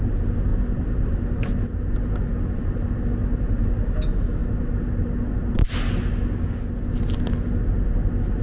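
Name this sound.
thermocouple welder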